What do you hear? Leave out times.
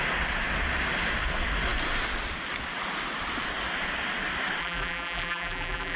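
Whitewater rapids rushing loudly around a kayak running through them, with irregular low thumps of water and wind buffeting the microphone.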